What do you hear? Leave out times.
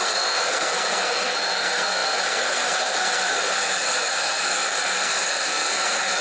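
A hair dryer blows steadily.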